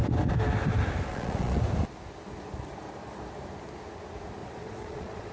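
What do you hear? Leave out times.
Wind buffeting the microphone outdoors.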